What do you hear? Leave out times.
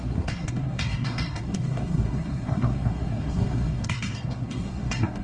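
Metal spatula scraping and clattering on a large flat griddle in short bursts, with eggs and shami patties frying on it. A steady low rumble runs underneath.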